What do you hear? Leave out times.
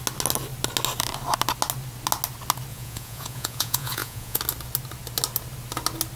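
Long fingernails tapping and scratching on a small black hard plastic case: a quick, irregular run of sharp clicks that thins out later.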